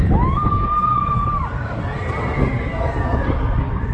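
Riders on a swinging fairground ride shouting and screaming, with one long high scream held from about a second in, over a steady low rumble.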